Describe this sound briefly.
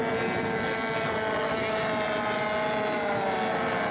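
Outboard motors of several AX Runabout race boats running flat out, a steady high engine whine. Their pitch slowly rises and falls as the boats pass and turn.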